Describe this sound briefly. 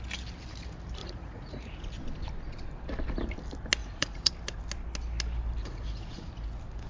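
Hands rolling a meat-wrapped egg in breadcrumbs in a glass bowl: soft gritty rustling and scraping with scattered light clicks and taps against the glass.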